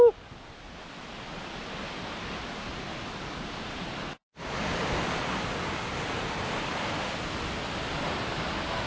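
Steady rushing roar of the Coban Rondo waterfall, quieter in the first half and louder and fuller after a brief break in the audio about four and a half seconds in. It opens with a short, loud pitched sound lasting about half a second.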